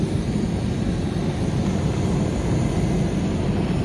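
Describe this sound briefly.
Handheld gas blowtorch burning steadily with an even rushing hiss, its flame played on a dimpled stainless-steel heat-shield wrap.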